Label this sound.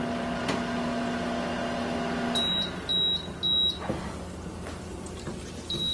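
air fryer oven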